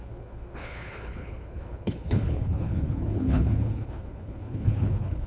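Seibu 2000 series electric train running, heard from inside the car: a steady rumble, a sharp knock about two seconds in, then heavier low rumbling for a couple of seconds and again briefly near the end.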